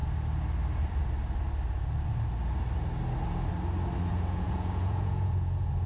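Steady drone of a Piper Cherokee Six's six-cylinder piston engine and propeller, heard inside the cabin on final approach.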